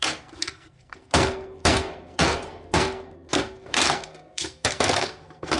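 Repeated sharp knocks and clacks, about two a second, many with a short ringing note after them, as an Instant Pot's plastic-and-steel lid is pried with a screwdriver and knocked about on a metal workbench.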